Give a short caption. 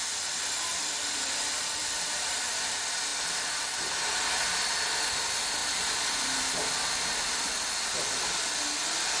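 CNC cutting torch cutting through 3/4-inch steel plate, a steady loud hiss.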